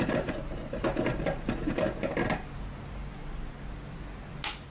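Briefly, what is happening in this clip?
A run of light clicks and clatter as filament bulbs and their lamp holders are handled and taken off the rig.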